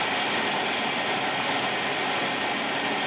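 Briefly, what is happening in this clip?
Philips food processor running steadily at full speed, its blade chopping walnuts and Brazil nuts into coarse crumbs.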